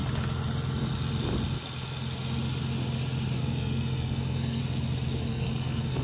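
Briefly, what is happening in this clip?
Steady low engine drone aboard a small car ferry under way.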